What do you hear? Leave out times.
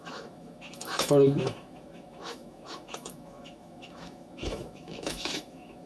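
Mostly quiet small room.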